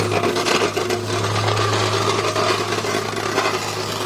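Small petrol-engined vibrating plate compactor running steadily as it tamps fresh asphalt by hand, a constant low hum under a rough mechanical rattle. It eases off a little near the end.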